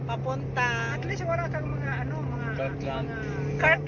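Car driving on a highway, heard from inside the cabin: a steady low engine and road hum.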